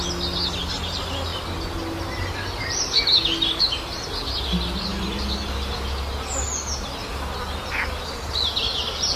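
Outdoor farm ambience: a flying insect buzzing on and off in spells of a second or two, with small birds chirping and a low rumble underneath.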